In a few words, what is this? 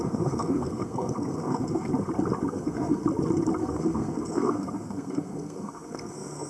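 air bubbles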